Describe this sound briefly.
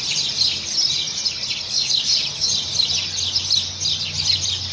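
Many small birds chirping at once in a dense, steady chorus.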